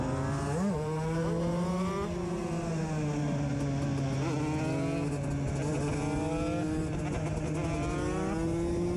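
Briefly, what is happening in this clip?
KTM EXC 125 single-cylinder two-stroke enduro engine with an HGS exhaust, ridden at full throttle.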